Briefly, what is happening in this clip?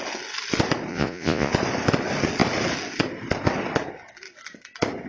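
Fireworks display: a continuous barrage of bangs and crackling from aerial shells and firecrackers going off in quick succession, with hissing and whistling sparks.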